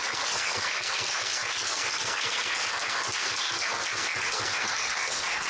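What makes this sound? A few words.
applause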